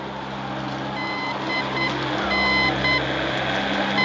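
Radio Morse code: short and long beeps in an irregular pattern over a steady low drone, with a faint whistling tone that slides down and later rises again.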